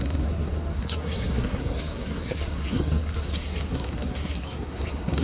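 A small woodland songbird calling: a run of about five high repeated notes, roughly two a second, with a few scattered single calls later, over a steady low rumble.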